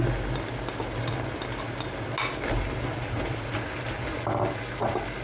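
Chicken, carrots and shredded cabbage sizzling faintly in a wok while being stirred with a spatula. There is a sharp knock about two and a half seconds in and a few quicker knocks near the end.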